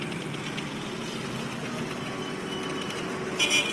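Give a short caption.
Road traffic of cars and motorcycles running and passing.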